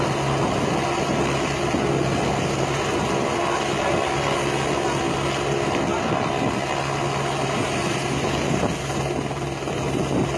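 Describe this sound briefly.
Helicopter's rotor and engine running steadily, a loud continuous drone with a constant low hum.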